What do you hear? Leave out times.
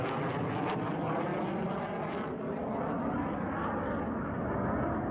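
Military jet flying low overhead, its engine noise loud and continuous, swelling and easing as it circles.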